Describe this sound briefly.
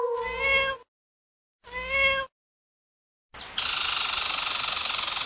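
A cat's long drawn-out meow.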